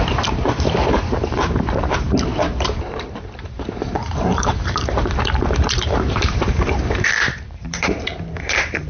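Close-miked chewing of grilled beef steak: wet, irregular mouth clicks and smacks. About seven and a half seconds in comes a short, loud burst of hissing noise.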